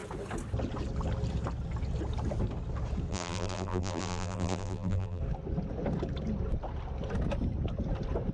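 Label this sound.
wind noise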